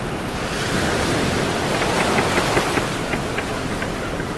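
Ocean waves and wind, a steady rushing that swells up about half a second in and eases off again, with a few light ticks in the middle.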